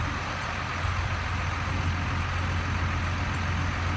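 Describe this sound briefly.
Cummins 5.9-litre diesel of a 1999 Ford F800 bucket truck idling steadily, a low even drone.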